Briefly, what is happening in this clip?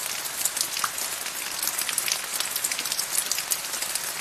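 Rain falling steadily into a shallow puddle over grass: a continuous hiss of rainfall with many individual drops ticking and splashing on the water surface.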